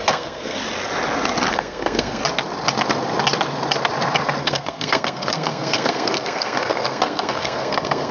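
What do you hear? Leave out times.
Skateboard wheels rolling over pavement and concrete, with many sharp clacks of the board striking the ground.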